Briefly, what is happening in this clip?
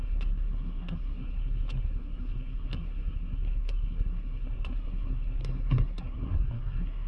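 Vehicle engine idling, heard from inside the cabin as a low steady hum.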